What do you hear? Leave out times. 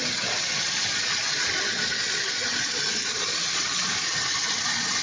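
Water from a pull-down kitchen faucet's spray head running steadily into a stainless steel sink, a constant hissing splash, as the water line is test-run.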